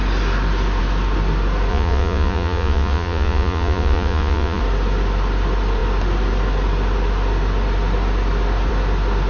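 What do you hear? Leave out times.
Steady drone of an electric fan running.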